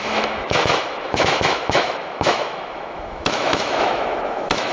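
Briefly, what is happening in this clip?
AR-style rifle firing dozens of shots in quick strings.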